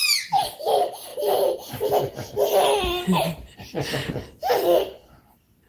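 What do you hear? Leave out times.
A young child laughing in repeated short bursts.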